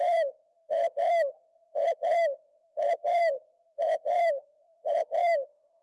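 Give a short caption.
Recorded call of a bato-bato (turtle dove) played as a lure to draw doves in.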